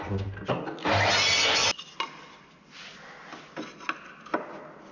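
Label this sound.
miter saw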